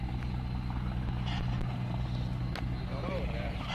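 Distant helicopter approaching, a steady low rotor and engine drone, with a few sharp clicks near the middle.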